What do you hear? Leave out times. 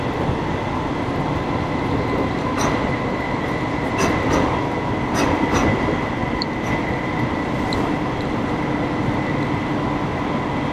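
Inside a Gyeonggang Line electric commuter train car under way: a steady running rumble with a constant hum and whine, broken by a few sharp ticks and knocks.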